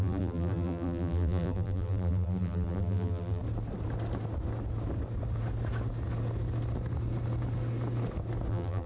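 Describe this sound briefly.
Nissan Skyline DR30 RS Turbo's FJ20ET turbocharged 2.0-litre four-cylinder engine driving the car along.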